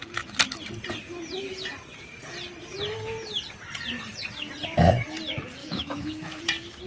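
Chickens clucking, with many quick, high, falling chirps throughout and one dull thump about five seconds in.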